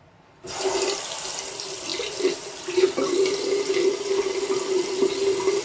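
Bathroom sink tap turned on about half a second in and running steadily into the basin, a steady hiss with a ringing tone in the stream, as water is run to rinse the face after a shave.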